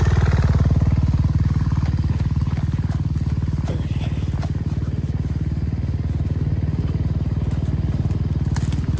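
Motorcycle engine running at a steady pace, its pitch dropping slightly over the first second or so. A brief click near the end.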